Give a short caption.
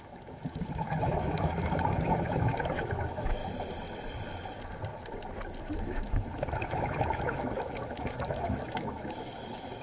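Scuba diver breathing through a regulator underwater.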